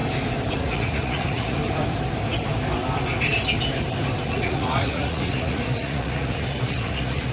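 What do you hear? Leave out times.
Interior of an MTR East Rail Line R-train carriage: the train running slowly alongside a station platform, a steady low rumble of running gear, with faint voices in the background.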